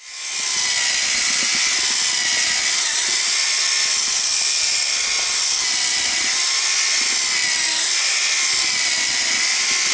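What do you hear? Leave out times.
Electric power tool running continuously, its motor whine wavering slightly as the load changes.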